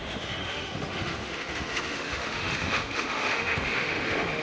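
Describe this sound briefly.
Engine noise of a passing vehicle slowly growing louder, with a thin high whine that gradually falls in pitch.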